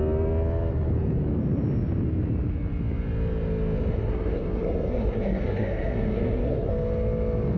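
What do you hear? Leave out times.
Aprilia Tuono V4 Factory's V4 engine at racing speed, heard from onboard. The pitch climbs hard under acceleration and falls away at gear changes and braking, over and over, with a steady rush of wind.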